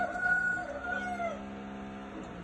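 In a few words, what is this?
rooster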